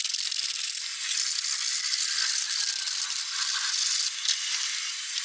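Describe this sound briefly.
Rusty cast-iron parts of an old Stanley Bailey No.5 hand plane being handled and taken apart: scratchy rattling, scraping and sharp clicks of metal pieces, thin-sounding with no low end.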